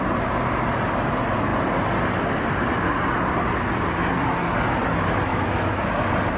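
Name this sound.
traffic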